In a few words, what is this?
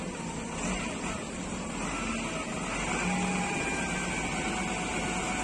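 crane engine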